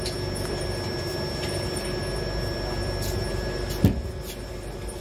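Running rumble of a slowly moving passenger train heard from inside the coach, with a faint steady hum and a thin high whine. A single sharp clunk comes about four seconds in.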